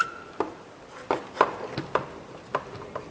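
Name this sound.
wooden parts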